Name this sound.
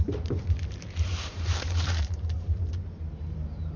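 plastic wrap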